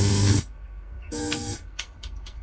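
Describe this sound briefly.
Marantz 6003 FM tuner being stepped through the band.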